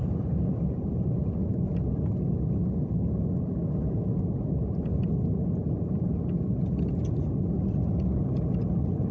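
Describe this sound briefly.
Steady low rumble of a car driving at speed, tyre and engine noise heard from inside the cabin.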